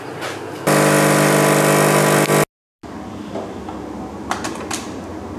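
De'Longhi ECP-series espresso machine's vibratory pump buzzing steadily for about two seconds as water is flushed through the brew head into a steel pitcher, starting about half a second in and cut off abruptly. It is preceded by a sharp click, and is followed by a few light knocks and rustles.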